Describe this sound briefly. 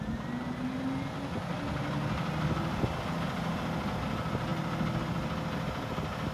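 The dump truck's 500 HP Cummins ISX15 diesel is idling.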